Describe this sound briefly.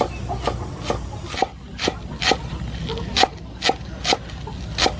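Cleaver chopping green onions on a wooden cutting board: sharp knocks of the blade striking the board.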